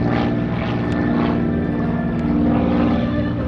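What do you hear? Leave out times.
Super Chipmunk's piston engine and propeller droning overhead during an aerobatic routine, the pitch sliding up and down as the plane manoeuvres.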